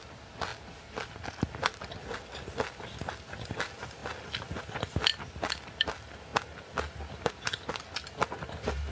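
Close-miked chewing of frozen passionfruit pulp with sesame seeds: a dense, irregular run of crisp crunches and cracks, several a second.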